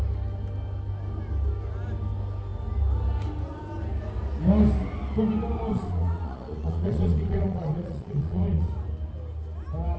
Maragogipe, BA, Brasil - Carnaval de Maragujipe 2014
Audio capturado na Praço Antonio Rebolsas em Maragujipe - BA, no dia 02 de Março de 2014.